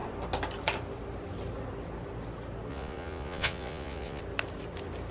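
A few short taps and rustles of hands working a plant and potting soil into a planter, using a small plastic nursery pot, three close together at the start and a sharp one about two thirds of the way through, over a low steady hum.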